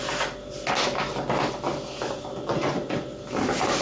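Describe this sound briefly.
Sheet of paper being handled and folded into a paper airplane: irregular short rustles and crinkles as the paper is turned and the folds are pressed, with quieter gaps between.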